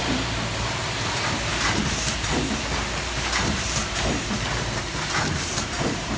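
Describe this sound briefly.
Valve-on-bag sealing machine and its vibratory bowl feeders running: a steady low hum with hissing, and a constant rattle of clicks and knocks from the mechanism.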